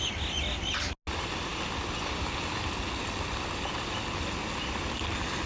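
Steady splashing hiss of a lake aerator fountain spraying, with a few faint bird chirps near the start. The sound drops out for a split second about a second in.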